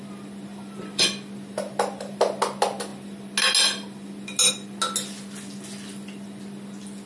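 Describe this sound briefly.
Metal spoon clinking and scraping against a glass mixing bowl as stuffing is scooped and packed into bell peppers.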